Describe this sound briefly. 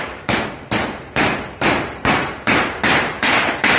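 Hammer driving nails into corrugated metal roofing sheets.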